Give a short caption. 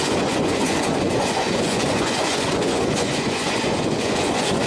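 Goa Express passenger coaches running at speed, heard from an open coach door: a steady rush of wheel and wind noise with frequent sharp clicks and clatters as the wheels cross rail joints and points.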